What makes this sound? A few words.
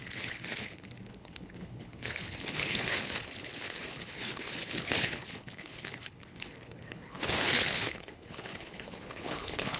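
plastic packaging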